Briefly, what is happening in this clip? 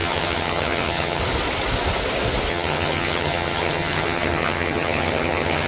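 Shallow stream running over rocks: a steady rush of flowing water.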